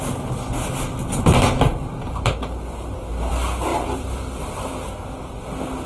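Handling noises of a close struggle between two people: clothes rustling, with a loud thump about one and a half seconds in and a sharp knock about a second later.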